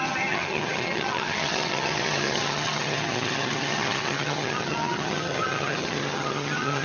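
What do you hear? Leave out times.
A pack of IMCA sport modified dirt-track race cars with V8 engines running laps, the engines repeatedly rising and falling in pitch as the drivers get on and off the throttle through the turns.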